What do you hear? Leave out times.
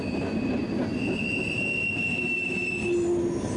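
Freight cars rolling past at close range: a steady rumble of steel wheels on rail, with a high, steady wheel squeal that comes and goes several times.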